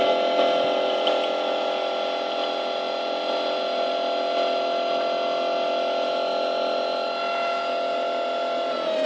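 Zmorph 2.0 S 3D printer's stepper motors whining at a steady pitch as the print head travels a long straight line of the first layer. Near the end the pitch falls as the head slows.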